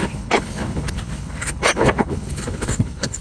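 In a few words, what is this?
drill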